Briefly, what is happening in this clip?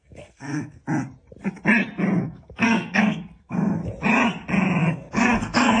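Puppies growling and yipping in a play-fight.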